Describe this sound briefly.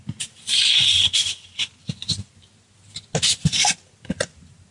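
Large sheets of patterned scrapbooking paper sliding against each other and being flipped over: a run of rustling swishes.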